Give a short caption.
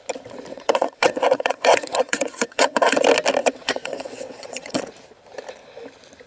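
Close rustling and crackling handling noise from the moving camera.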